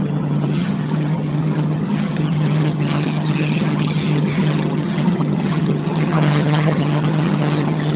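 Water washing along a pedal-driven Hobie Mirage Passport 10.5 kayak as it moves across choppy bay water, with wind on the microphone and a steady low hum underneath.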